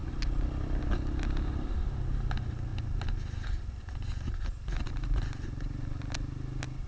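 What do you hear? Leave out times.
Honda motorcycle engine running steadily while riding a rough dirt road, with sharp knocks and clatters as the bike jolts over bumps.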